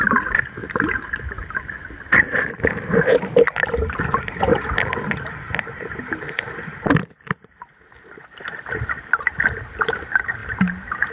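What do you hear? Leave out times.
Underwater sound picked up by an action camera in its waterproof housing: a steady hiss with dense crackling and clicking.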